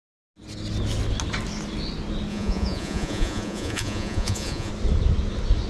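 Outdoor ambience with a steady low hum. Two sharp clicks come about a second and a half and four seconds in as a baitcasting reel is handled. From about five seconds in, an uneven low rumble buffets the microphone and is the loudest sound.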